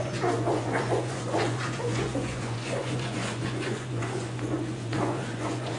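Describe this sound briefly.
A litter of nine-day-old Labrador retriever puppies nursing: a busy, continuous run of small squeaks, grunts and suckling noises, over a steady low hum.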